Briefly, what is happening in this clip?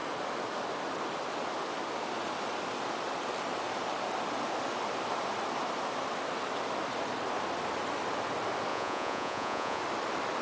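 Shallow river rapids running over boulders and stones: a steady rushing of water.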